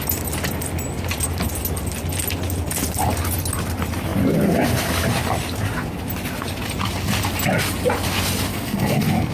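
A dog making a few short, low vocal sounds, the clearest about four seconds in and a few more near the end, over scattered light clicks and rustling.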